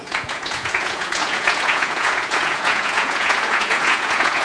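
An audience applauding: many hands clapping, building up within the first second and then holding steady.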